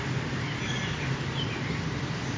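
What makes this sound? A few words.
ambient noise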